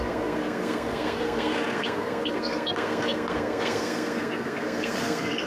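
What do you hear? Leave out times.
A young chicken chick peeping.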